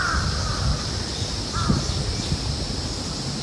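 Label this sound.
crow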